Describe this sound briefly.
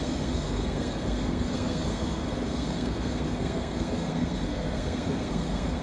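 Steady mechanical hum and hiss from a running machine, unchanging throughout.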